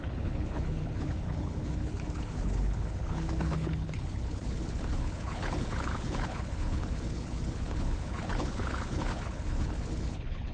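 Fishing boat's engine idling with a steady low hum, under wind and sea noise.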